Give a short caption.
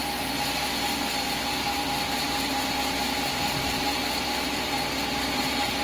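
Large vertical band sawmill running continuously while a red oak log is fed through the blade.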